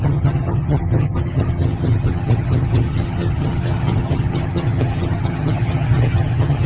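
A Frick steam traction engine working under load, driving a threshing machine by belt as it threshes wheat. The machinery runs together in a loud, steady low drone that does not let up.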